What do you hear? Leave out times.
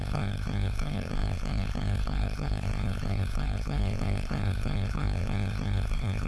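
Steady electrical hum and hiss with no programme sound: the background noise of a soundless Betamax tape transfer.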